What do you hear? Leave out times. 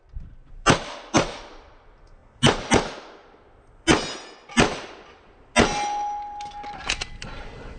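Grand Power X-Caliber 9mm pistol fired in fast strings of shots, about twenty in all.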